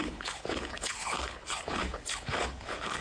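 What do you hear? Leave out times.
Close-miked crunching and chewing of mouthfuls of white shaved ice.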